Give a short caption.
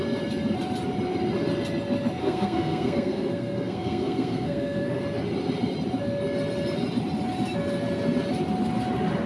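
Level-crossing warning alarm alternating steadily between two tones.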